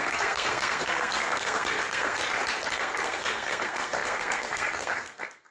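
Audience applauding, many hands clapping, which dies away near the end.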